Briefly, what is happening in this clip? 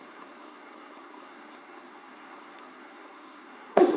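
Hot milk poured from a pan into a glass cup, a faint steady pour.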